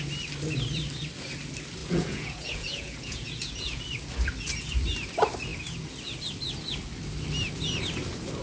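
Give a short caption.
Chicks peeping in many short, high chirps, with chickens clucking now and then.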